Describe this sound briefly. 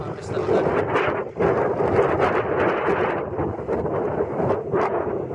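Vintage racing car engines running and pulling away on a wet track.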